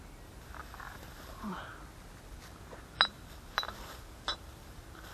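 Three sharp clicks or knocks, a little over half a second apart, the first the loudest, against a quiet background.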